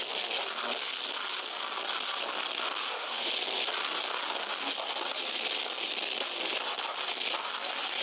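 Audience applauding steadily, a dense patter of claps.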